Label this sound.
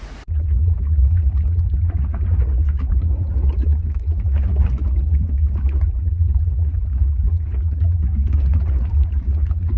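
ocean waves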